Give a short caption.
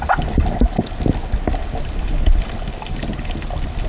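Water heard underwater.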